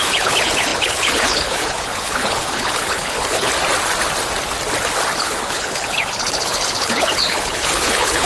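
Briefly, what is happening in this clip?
River water running steadily.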